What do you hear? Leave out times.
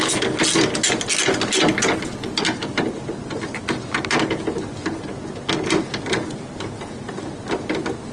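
Ratchet wrench clicking as 10 mm bolts are tightened.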